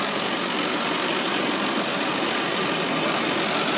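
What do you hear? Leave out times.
Inboard engine of a wooden 1960s salon boat running steadily at low revs.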